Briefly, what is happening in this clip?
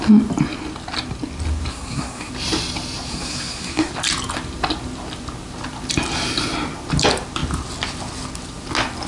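Close-miked eating: wet chewing and mouth clicks as pork hock and noodles are eaten.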